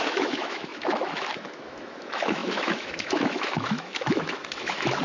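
A hooked brown trout thrashing at the surface of a creek, throwing up repeated irregular splashes as it is fought in, with a short lull about two seconds in.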